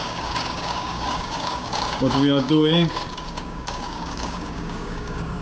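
Hand-cranked coffee grinder grinding coffee beans: a continuous gritty crunching made of fine, rapid clicks.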